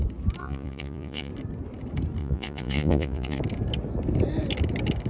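Rented Veo share bike being ridden on a street: wind buffeting the phone's microphone with a low road rumble, and many quick rattles and knocks from the bike and the phone being jostled.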